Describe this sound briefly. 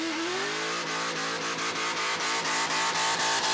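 C5 Corvette's V8 revving hard through a drift, its rear tyres spinning.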